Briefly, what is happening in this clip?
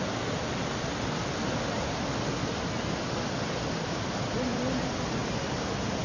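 Artificial rock waterfall pouring into a pool: a steady, even rush of falling water.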